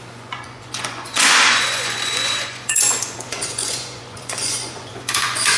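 Tools being handled on a concrete garage floor: a loud clatter about one and a half seconds in, then scattered metallic clinks and taps, as of driver bits and tools knocking together in a plastic bit case.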